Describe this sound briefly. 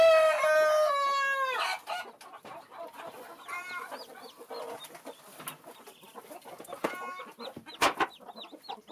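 Domestic chickens: a hen clucking with short calls from her chicks, scattered all through.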